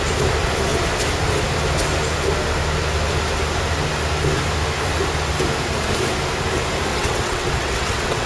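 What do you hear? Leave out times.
Steady background noise with a low hum, with scuffs, rustles and knocks from bare feet and bodies on plastic sheeting as two men grapple.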